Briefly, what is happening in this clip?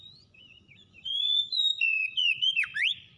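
Oriental magpie-robin singing.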